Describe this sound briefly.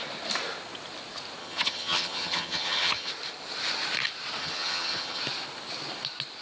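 Mountain bike rolling down a rocky dirt trail towards the listener.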